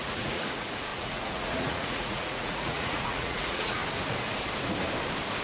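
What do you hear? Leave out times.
Steady, loud hiss and rumble of a running palletizing line with its conveyors, with no distinct knocks or rhythm standing out.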